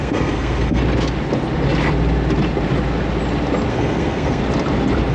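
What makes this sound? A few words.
vehicle engine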